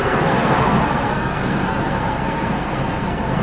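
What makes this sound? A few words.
ambient noise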